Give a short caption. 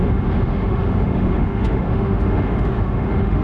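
Steady road and engine noise inside a moving car's cabin, a low rumble with a constant hum, with a few brief snatches of voice.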